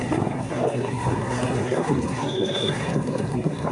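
Motorcycle on the move: engine running under a steady rush of wind and road noise, with a short high beep about two and a half seconds in.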